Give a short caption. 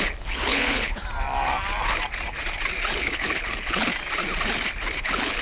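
Motor and drivetrain of a radio-controlled off-road crawler working under load as it climbs a steep gravel slope, tyres scrabbling on loose stones.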